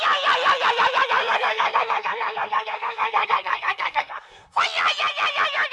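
A woman's voice shouting through a handheld megaphone: one long, rapidly pulsing call of about four and a half seconds, then after a brief break she shouts again.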